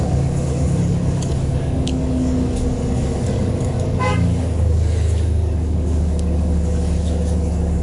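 Inside a New Flyer XDE40 diesel-electric hybrid bus with a Cummins ISL9 diesel engine: steady low drivetrain drone with engine tones, growing louder about four and a half seconds in. A short horn toot sounds about halfway through.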